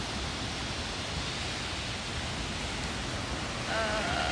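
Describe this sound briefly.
Ocean surf breaking and washing up a sandy beach, a steady rushing noise, with wind buffeting the phone's microphone as an uneven low rumble.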